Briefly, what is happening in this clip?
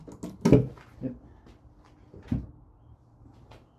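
A pry bar levering the oil pan off a 360 (5.9 L) Magnum V8 block.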